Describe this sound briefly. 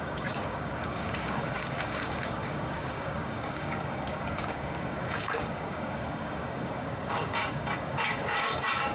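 A metal utensil clinking and scraping against a pan of reducing pan sauce over a steady hiss.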